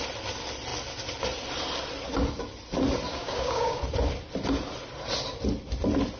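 Spatula scraping and knocking against a cooking pot while chicken pieces are stirred in sauce: a handful of short, separate scrapes starting about two seconds in. The sound cuts off suddenly just before the end.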